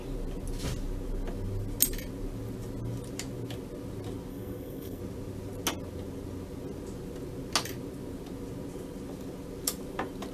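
Scattered sharp clicks and light handling noises from wire connectors and plastic parts being worked by hand inside a partly disassembled Kyocera printer, over a steady low hum.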